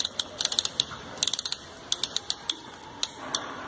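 Volume-setting knob of a Labtex 10–100 µl adjustable micropipette being turned, its detent ratchet giving runs of small quick clicks as the volume is set to 50 µl.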